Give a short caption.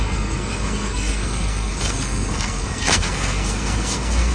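Light knocks and rustles from quilted fabric trunk mats being handled and laid in a car's cargo area, over a steady low rumble.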